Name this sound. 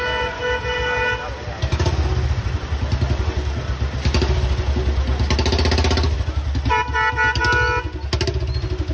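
vehicle engine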